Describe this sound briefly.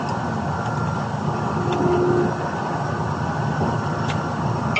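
Steady background hum of distant traffic.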